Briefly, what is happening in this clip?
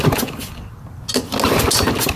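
Troy-Bilt XP mower's OHV engine being pull-started on its recoil rope.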